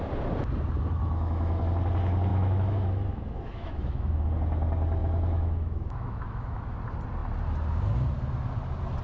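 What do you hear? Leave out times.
Scania lorry's diesel engine droning, heard from inside the cab. Its note shifts abruptly several times, at sharp clicks, as stretches of driving follow one another.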